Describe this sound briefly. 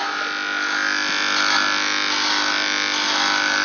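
Electric dog clippers buzzing steadily as they cut through a dog's coat, the level rising and dipping slightly as the blades move through the fur.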